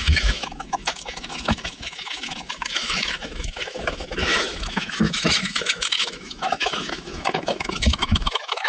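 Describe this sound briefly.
Hand tools and sockets being handled on a motorcycle's engine by its front sprocket cover: scattered metallic clicks, taps and light scrapes, irregular throughout, with a few sharper clicks.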